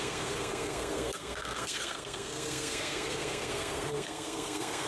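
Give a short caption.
Chicken noodles being tossed and stirred in a large wok with a metal spatula: steady frying sizzle.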